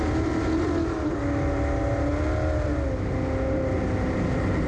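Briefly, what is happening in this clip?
Racing jet boat's engine running hard, heard from on board, its pitch rising and falling again and again with the throttle over a rush of wind and water.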